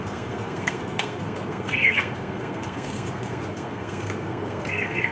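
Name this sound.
budgie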